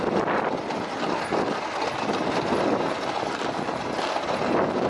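A quad bike rolling in neutral over a grassy track while a team of sled dogs pulls it, giving a steady rattle and rumble of the tyres and frame.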